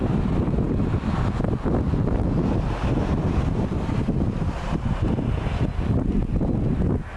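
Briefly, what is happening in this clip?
Wind buffeting the camera microphone in uneven gusts, a low rumble through most of the stretch.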